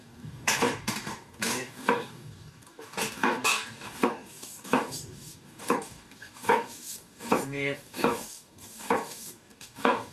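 Chef's knife chopping celery into thin slices on a wooden cutting board: steady knocks of the blade against the board, between one and two strokes a second.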